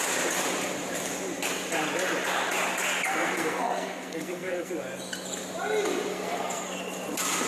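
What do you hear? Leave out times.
Badminton rackets striking a shuttlecock in sharp, irregular hits, with voices chattering throughout and a steady low hum.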